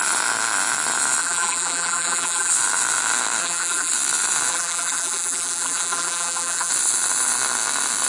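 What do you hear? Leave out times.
MIG welding arc burning steadily while a vertical-down stack-of-dimes bead is laid on steel.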